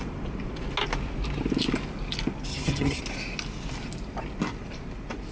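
Close-up eating sounds: chewing and biting into fried chicken wings, with wet mouth smacks and a few sharp clicks scattered through. A short, low, buzzing rasp sounds just under one and a half seconds in.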